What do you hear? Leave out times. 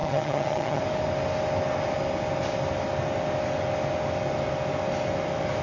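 SMRT C151 metro train braking into a station.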